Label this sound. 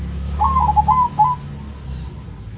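zebra dove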